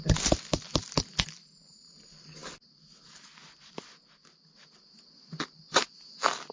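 A knife chopping and scraping into soil and roots at the base of a bamboo shoot, with dry leaves crunching. There is a quick run of sharp cuts in the first second and a half and a few scattered ones near the end, over a steady high-pitched drone.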